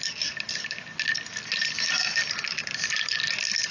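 Coffee poured over ice cubes and milk in a ceramic mug: the ice cubes clink, tick and crackle rapidly as the stream hits them, with a short lull a little after a second in.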